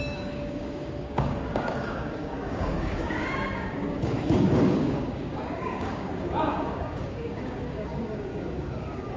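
Shorinji Kempo paired demonstration: short sharp shouts and thuds of feet and bodies landing on foam floor mats, echoing in a large hall. A sharp knock comes about a second in and a heavy thud halfway through.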